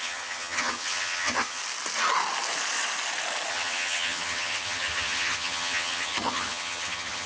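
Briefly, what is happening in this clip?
Meat and tomato stew sizzling in a metal pan.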